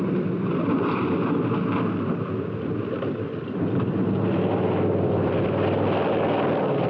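Biplane's radial piston engine running in a steady drone with wind noise over it, easing off briefly about two and a half seconds in and picking up again about a second later.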